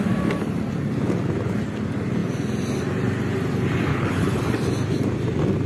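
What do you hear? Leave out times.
Steady low rumble of a motor vehicle on the move, with wind buffeting the microphone.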